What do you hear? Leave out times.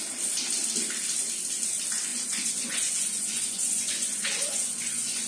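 Tap water running in a steady stream and splashing onto a tiled bathroom floor: a continuous hiss with small splashes.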